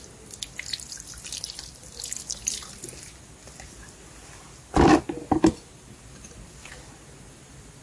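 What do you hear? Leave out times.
Water from a hose splashing and dripping into a metal cooking pot as a plucked whole chicken is rinsed, with many small splashes and drips.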